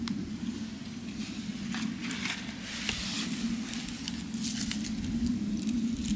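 Irregular rustling and small handling noises over a steady low hum, with a sharp click near the start and the rustling getting busier towards the end.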